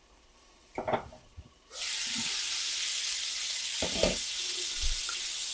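Ground meat and onions frying in a pan, a steady sizzle that starts suddenly about one and a half seconds in. A few knocks of a utensil against the pan sound over it.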